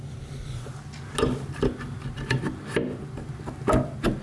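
Aluminium crankcase half of a Honda XR250R engine being slid down over the dowel pins onto the other half, giving about half a dozen light metal knocks and clunks over a steady low hum.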